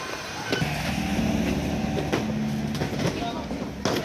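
A vehicle engine running with a steady low hum, with a few sharp knocks from boxes being handled.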